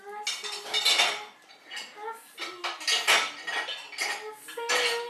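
A young child's high voice making short wordless hums and babbles that slide up and down, mixed with mouth noises from licking an ice cream cone. About five seconds in, one longer hum holds a steady pitch.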